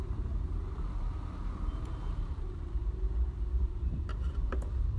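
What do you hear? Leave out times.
Steady low rumble of a vehicle engine running.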